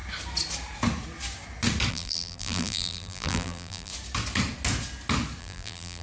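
Basketball dribbled on a concrete surface: a string of bounces at an uneven pace, about one to two a second.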